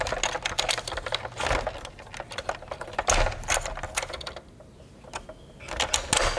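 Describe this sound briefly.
Dense, irregular plastic clicking and rattling from a plastic toy fire engine being handled, coming in bursts with brief pauses.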